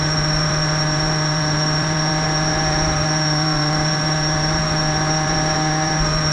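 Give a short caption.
RC model canard airplane's motor and propeller running steadily in flight, heard from on board: a constant drone with a high whine, over low wind rumble from the airflow.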